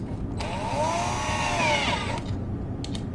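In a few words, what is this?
cordless drill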